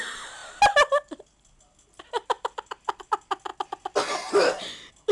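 A boy coughing and sputtering around a mouthful of extremely sour Warheads candies. A quick run of short laughs comes about two seconds in, and a breathy cough follows near the end.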